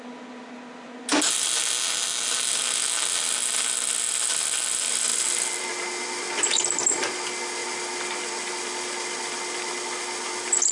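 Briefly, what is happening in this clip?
Power tools in a metal shop.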